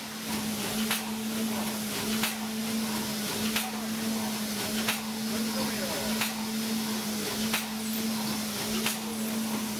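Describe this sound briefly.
Automatic horizontal doypack pouch packing machine running: a steady motor hum under a noisy mechanical din.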